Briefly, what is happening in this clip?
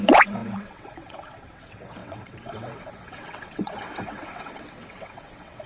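Shallow seawater sloshing and trickling faintly as a person wades, with small scattered clicks.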